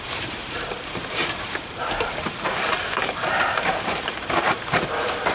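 Fiberglass insulation batts rustling and scraping as they are handled and pushed back up between floor joists. Faint, irregular crackles with light clicks, and one sharp tick about two and a half seconds in.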